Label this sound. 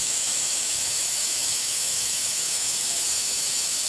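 air suspension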